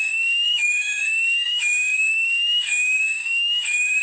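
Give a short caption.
Fire alarm sounder going off.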